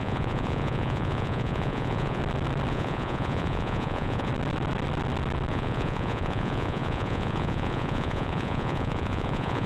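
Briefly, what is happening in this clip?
Helicopter in steady flight heard from inside the cabin: a very loud, unchanging drone of engine and rotor with a strong low hum.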